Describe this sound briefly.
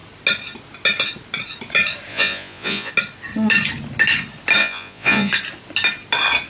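Metal cutlery clinking and scraping against ceramic dinner plates while eating.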